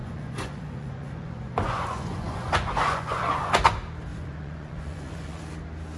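Plastic wallpaper smoother rubbing and scraping over cork wallcovering for about two seconds, with a few sharp clicks, over a steady low hum. A single click comes about half a second in.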